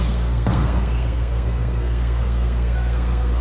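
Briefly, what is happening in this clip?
Volleyball rally: a series of sharp hand-on-ball hits, about five in all.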